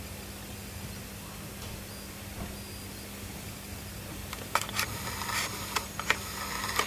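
Handling noise from a handheld camera: a cluster of sharp clicks and short crackly rustles from about four and a half to six and a half seconds in, over a faint steady low hum.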